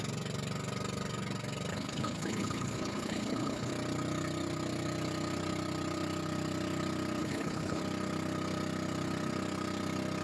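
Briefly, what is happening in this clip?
A small boat's motor running steadily under way.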